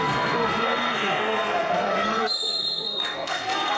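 A basketball bouncing on an indoor court amid the echoing chatter of players and spectators in a sports hall.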